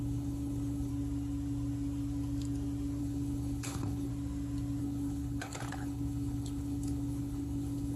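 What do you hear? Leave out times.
A steady low hum with a few sharp metal clinks of hand tools against engine parts.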